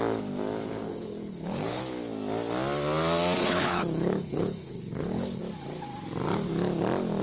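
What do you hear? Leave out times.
KTM 1290 Super Duke R's V-twin engine breathing through a full titanium Austin Racing exhaust, revved hard again and again while the bike drifts.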